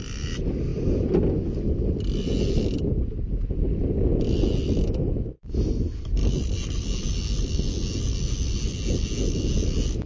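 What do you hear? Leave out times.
Wind buffeting the microphone. A higher mechanical ratcheting comes and goes over it, with three brief sudden dropouts.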